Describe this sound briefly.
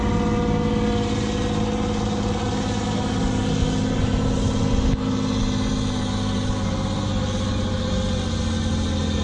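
Tatra 813 8x8 truck's diesel engine running hard under load as the truck climbs a steep dirt slope; a loud, steady engine note.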